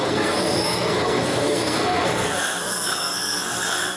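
Chocolate factory production-line machinery running: a steady, dense mechanical din with a few thin high whines, the hiss getting stronger in the second half.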